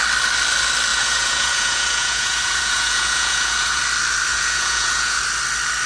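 Pressure washer running with a steady high whine, its jet hissing as it sprays the glass and frame of a balcony window in a high-pressure water leak test of the frame's sealant.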